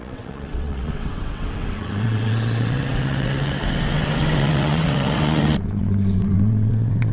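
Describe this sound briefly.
Diesel engine of a Toyota LandCruiser towing a caravan through soft sand, worked hard under load with its pitch climbing steadily as it pushes up the dune.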